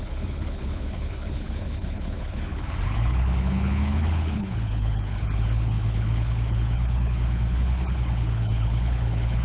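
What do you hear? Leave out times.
Diesel engines of a John Deere self-propelled forage harvester and a silage truck running steadily while chopping and loading corn silage.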